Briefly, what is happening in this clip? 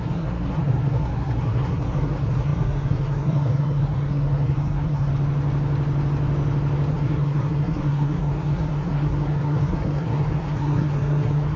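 Detroit Diesel engine of a Peterbilt 379 big rig running at a constant speed: a steady, unchanging low drone.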